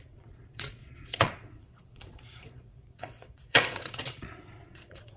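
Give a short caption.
Steel surgical instruments clinking against each other as they are handled.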